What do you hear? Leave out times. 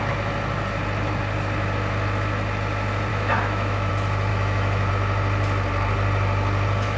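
A JCB 3DX backhoe loader's diesel engine running steadily while the backhoe arm digs soil.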